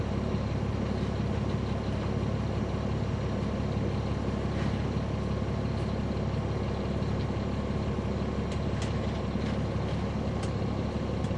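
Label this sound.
bus engine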